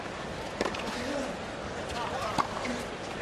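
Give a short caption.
Tennis rally on a hard court.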